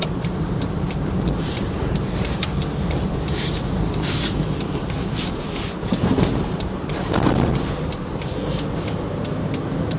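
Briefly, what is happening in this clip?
Steady car-interior road and engine noise while driving.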